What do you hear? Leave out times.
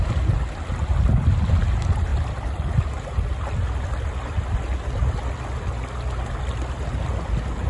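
Steady outdoor background noise: an even hiss over a low rumble, with a few soft thumps.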